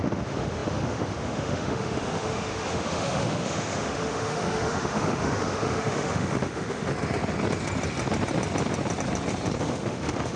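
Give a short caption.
Wind rushing over the microphone with engine and road noise from a two-wheeler riding steadily along a road.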